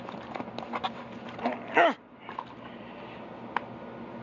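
Rustling and light clicks as a vinyl-covered magnetic tool mat is pulled out of its cardboard box and laid down. About two seconds in there is one short vocal sound that falls in pitch, and a single sharp click comes near the end.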